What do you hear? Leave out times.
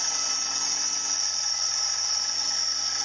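Hobby milling machine's spindle running with a steady high whine while drilling out the crankshaft hole in a cast crank web.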